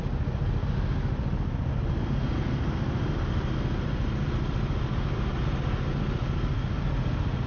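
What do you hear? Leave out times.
Motorbike engine running steadily while riding, over a constant noisy rush of wind and road.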